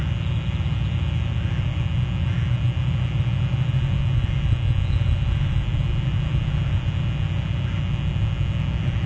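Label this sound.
oystercatcher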